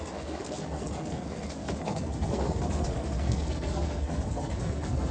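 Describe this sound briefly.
Fishing boat's engine droning steadily under a constant wash of water splashing along the hull, with many short sharp knocks and slaps scattered through it.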